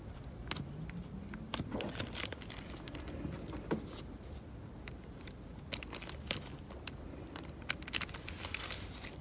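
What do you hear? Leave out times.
Clear plastic wrapping crinkling and rustling as it is handled, with many small sharp clicks and taps throughout.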